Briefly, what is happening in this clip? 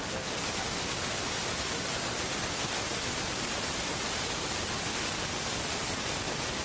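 Loud, steady hiss like static, spread evenly from low to high pitch, with no distinct events in it: noise in the recording itself, drowning out any speech.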